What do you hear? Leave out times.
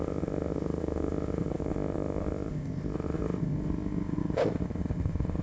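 Dirt bike engine running steadily at low speed.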